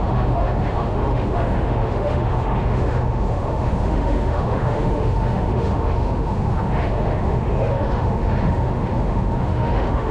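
Steady running noise inside a Singapore MRT train travelling along the East West Line, heard from the passenger cabin: a constant low rumble from wheels and running gear with a steady higher hum on top.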